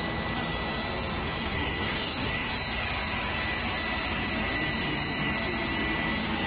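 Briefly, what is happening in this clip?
iRobot Roomba 980 robot vacuum running on carpet.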